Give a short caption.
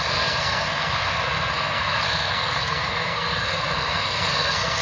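Claas Lexion 780 combine harvester running while harvesting barley: a steady engine and threshing drone with a constant high whine over it.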